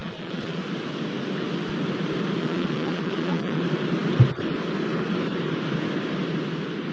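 Steady rushing ambient noise from a promotional film's soundtrack, starting just after the beginning and cutting off suddenly near the end. A brief low thump a little before four and a half seconds in is the loudest moment.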